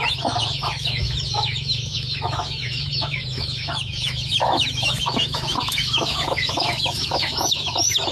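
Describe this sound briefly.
A brood of newly hatched chicks peeping nonstop, many rapid high chirps overlapping, with the broody hen clucking low beneath them.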